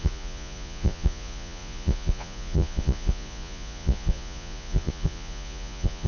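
Steady low electrical hum with faint short low thumps, mostly in pairs about once a second.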